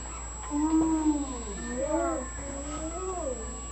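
A young child's voice making long, wavering vocal sounds without clear words, sliding up and down in pitch, from about a second in until shortly before the end.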